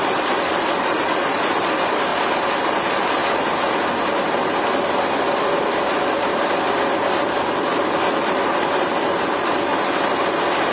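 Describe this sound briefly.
Steady road and wind noise of a car driving at speed: an even hiss with no breaks.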